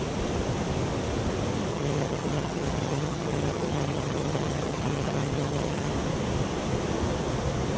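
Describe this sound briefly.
Steady rush of a swollen mountain stream flowing over rocks close by.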